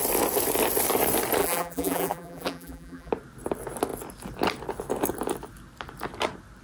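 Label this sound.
jewelry handling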